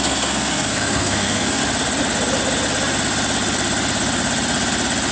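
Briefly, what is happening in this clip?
A steady mechanical drone, like a machine or engine running in the workshop.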